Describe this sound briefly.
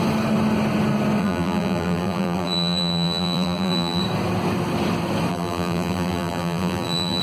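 Scania DC9 five-cylinder diesel of a Scania K230UB city bus with a ZF Ecomat automatic, heard from inside the passenger cabin. It drones steadily under way.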